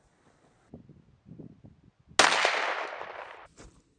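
A single 12-gauge shot from a Mossberg 930 semi-automatic shotgun firing a slug, about two and a half seconds in; the blast rings on for about a second and then cuts off. Faint handling sounds come before it.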